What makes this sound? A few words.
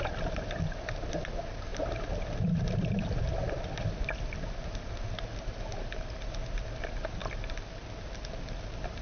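water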